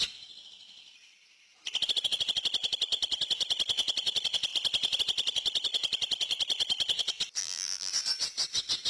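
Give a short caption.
Green leafbird (cucak ijo) singing in the rapid 'ngentrok' style.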